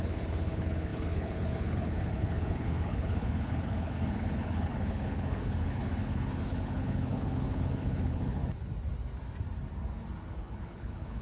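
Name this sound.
truck engine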